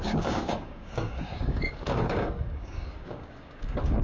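Rear doors of a Schwarzmüller box trailer being swung shut and their locking bars worked by hand: a string of metal clanks and knocks, then a low rumble starting near the end.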